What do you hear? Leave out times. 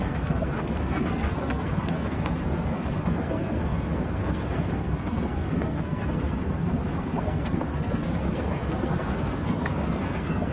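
Passing inland motor cargo ship's diesel engine running with a steady low hum over a wash of water and outdoor noise.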